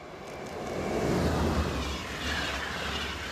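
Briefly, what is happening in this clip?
PKP Intercity EU160 (Newag Griffin) electric locomotive and its passenger coaches passing at speed on snow-covered track.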